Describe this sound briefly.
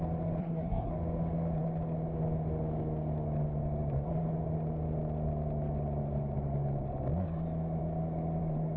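Benelli TRK 502's parallel-twin engine and exhaust under way, recorded from the bike.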